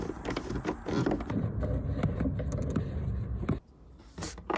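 Hand socket driver with an 8mm socket working out a car's glove box bolts: irregular metallic clicks, taps and scrapes. The sound drops away suddenly near the end, leaving two sharp clicks.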